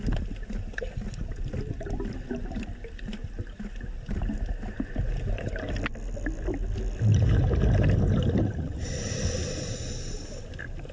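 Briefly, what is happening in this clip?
Muffled underwater ambience picked up by a submerged camera: a steady water rush, with three louder low surges, each followed shortly by a brief hiss.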